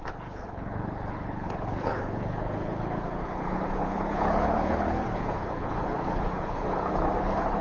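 Bajaj Avenger 220 motorcycle's single-cylinder engine running at a steady cruising pace, heard from the rider's seat with wind rushing over the microphone.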